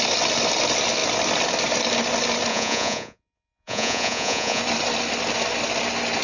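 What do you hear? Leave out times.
Electric hand blender with a chopper bowl attachment grinding roasted walnuts and almonds into powder: a loud, steady motor whir with grinding noise.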